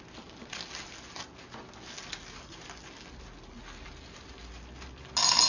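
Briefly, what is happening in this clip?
Kitchen handling sounds.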